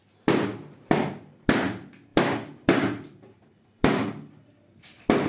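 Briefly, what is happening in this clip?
Balloons bursting one after another: about nine sharp pops at uneven intervals, each with a short ringing tail.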